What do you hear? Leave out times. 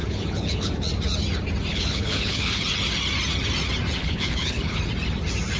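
A flock of gulls calling over water.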